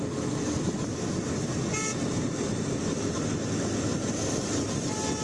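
Steady wind and road noise from riding a two-wheeler in highway traffic, with a vehicle horn tooting briefly about one and a half seconds in and again, longer, near the end.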